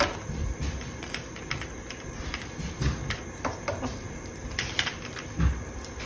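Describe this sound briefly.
Green-winged macaw gnawing at a hanging wooden chew stick: sparse, irregular clicks and cracks of beak on wood.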